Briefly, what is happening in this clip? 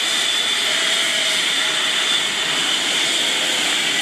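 Twin F404 turbofan engines of Blue Angels F/A-18 Hornets running at taxi power as the jets roll past one after another: a loud, steady high-pitched whine over a rush of jet noise.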